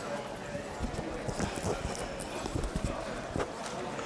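Hooves of a yearling Standardbred filly being led at a walk: a few faint, irregular clops.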